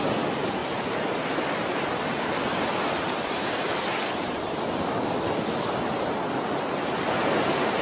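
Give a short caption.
Ocean surf breaking on a sandy beach.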